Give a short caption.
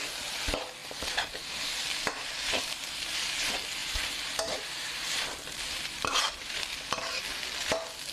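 Fried rice sizzling in a steel wok while a metal spatula stirs and tosses it, with frequent irregular clacks and scrapes of the spatula against the pan.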